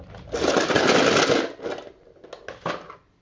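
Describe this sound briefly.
Die-cast toy cars clattering and rattling together in a plastic tub as a hand rummages through them.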